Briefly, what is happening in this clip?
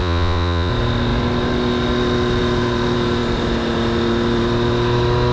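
Triumph Street Triple RS inline three-cylinder motorcycle engine running under way, its note rising and falling slowly with the throttle over rushing wind noise.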